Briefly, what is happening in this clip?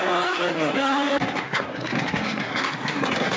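Rally cars passing one after another, engines revving hard and rising and falling in pitch through gear changes.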